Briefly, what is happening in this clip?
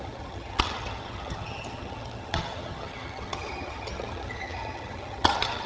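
Badminton rally.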